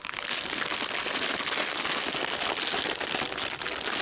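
Foil and plastic blind-bag toy packets crinkling and rustling continuously as a hand rummages through a heap of them.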